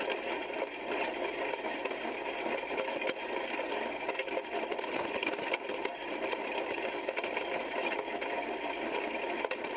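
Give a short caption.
Hay rake running through cut hay: its tine bars and frame rattle and clatter steadily as they sweep the hay, heard close up from the rake itself.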